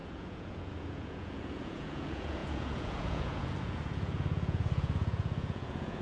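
Road traffic below, with one vehicle's engine growing louder about three and a half seconds in, fluttering quickly as it passes, then fading.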